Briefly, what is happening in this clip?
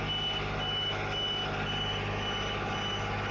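Dongyang T553 tractor's diesel engine running steadily while pulling a moldboard plow through a wet rice paddy. The engine is not labouring, since the plow is well set. A fast, high-pitched beeping repeats over the engine.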